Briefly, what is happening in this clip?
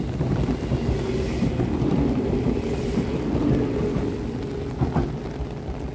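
783-series limited express electric train running past along the platform.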